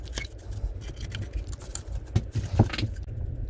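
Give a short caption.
A brush dabbing and scrubbing weathering powder onto a plastic model tank: a stream of small irregular clicks and taps, with a few sharper knocks. A low steady hum runs underneath.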